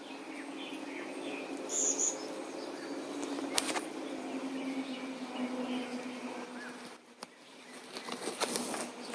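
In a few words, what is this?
outdoor ambience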